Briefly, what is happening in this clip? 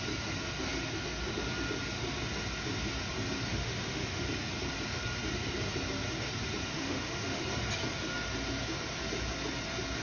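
Steady rushing hiss and low rumble of a glassblower's bench torch burning. A faint high whine runs through it.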